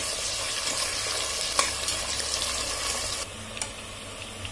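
Sliced onions and cumin seeds sizzling in hot ghee and oil in a stainless-steel pressure-cooker pot, with a spatula stirring and scraping them. About three and a half seconds in, the sizzle drops suddenly to a quieter hiss with a few light ticks.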